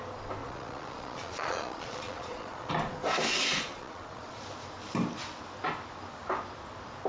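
Hand plane working the edge of an oak board: one short hissing shaving stroke just before the middle, among half a dozen sharp wooden knocks and clicks.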